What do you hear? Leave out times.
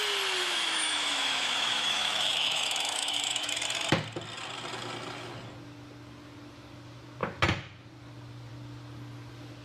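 Angle grinder spinning up and grinding steadily on a big-block Chevy roller camshaft lobe, cleaning up the rolled-over edge before it is TIG welded.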